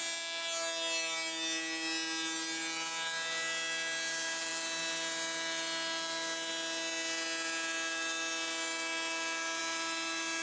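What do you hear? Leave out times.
Busellato Jet CNC machining centre routing a wooden door panel: a steady machine whine over the hiss of cutting.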